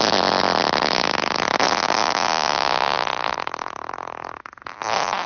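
A long human fart with a fast, buzzing flutter starts suddenly and fades gradually over about four and a half seconds. A second, shorter fart follows about four and a half seconds in.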